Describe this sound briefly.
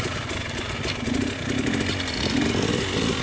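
Enduro dirt bike engine running at low trail speed, the throttle blipped up and down again and again.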